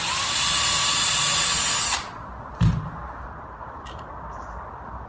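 Cordless drill spinning a 2.5 mm bit into softwood, boring a pilot hole for a hinge screw so the wood won't split. It runs steadily for about two seconds and stops suddenly. About a second later comes a single sharp clunk as the drill is set down on the bench.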